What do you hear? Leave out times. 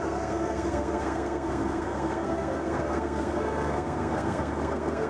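Military vehicles' diesel engines running steadily as a Type 92 mine-clearing vehicle and an eight-wheeled armoured vehicle move off: a loud, continuous low drone with several steady tones.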